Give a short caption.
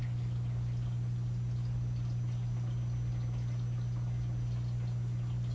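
A steady low electrical hum, with faint scattered ticks and scratches of an alcohol marker's tip being flicked across paper.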